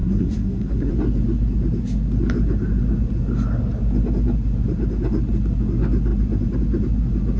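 Gel ink rollerball pen writing cursive on spiral-notebook paper: faint, soft scratching of the pen strokes over a steady low hum.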